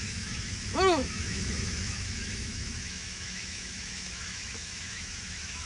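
Steady outdoor background hiss with low noise beneath it. About a second in, a single short voiced murmur rises and falls in pitch.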